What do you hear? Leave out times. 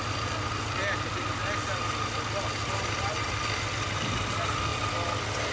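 Supercharged Ford F-150 engine idling steadily, heard close up at the open engine bay.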